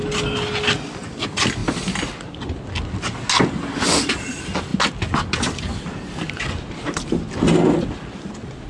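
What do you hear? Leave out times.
Footsteps and gear knocking and scraping on a boat's deck as anglers come aboard carrying rods and bags: irregular clunks and shuffles.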